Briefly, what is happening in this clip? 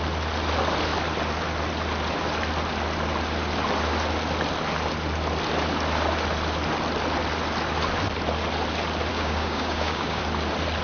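Steady rush of water with a low hum from a boat's engines running.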